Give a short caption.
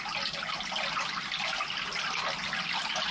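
Water draining through an unclogged culvert: a faint, steady running-water sound with many small scattered drips.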